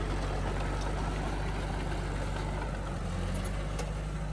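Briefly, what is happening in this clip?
Heavy diesel engine of earthmoving machinery running loudly and continuously, its pitch stepping up and down several times as the throttle and load change.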